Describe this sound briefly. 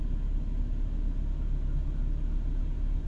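Car engine and road rumble heard from inside the cabin.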